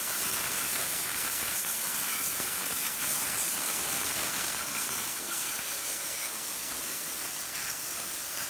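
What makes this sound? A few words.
pressure washer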